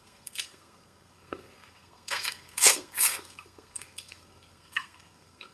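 Close-up chewing and wet mouth clicks of a person eating chicken feet, with a cluster of louder clicks about two seconds in.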